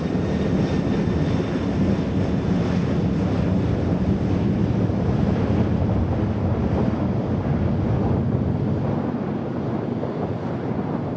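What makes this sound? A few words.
jet airliner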